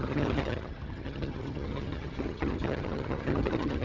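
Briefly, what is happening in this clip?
Mountain bike rolling fast down a dirt and rocky trail: tyres rumbling over the ground, with the bike clattering and rattling over stones and roots.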